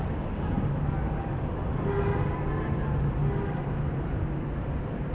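City street traffic noise, with a long vehicle horn sounding from about a second and a half to four seconds in.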